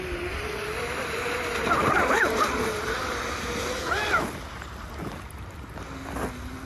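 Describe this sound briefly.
Electric RC jet boat's brushless inrunner motor driving twin water-jet drives.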